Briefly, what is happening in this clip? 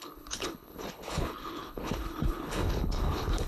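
Irregular crunching and cracking of dry twigs and bark as a person climbs a conifer trunk, gripping its dead side branches.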